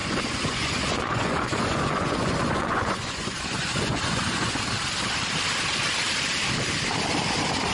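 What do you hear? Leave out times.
Sea surf breaking and washing up a sandy shore in a steady rush.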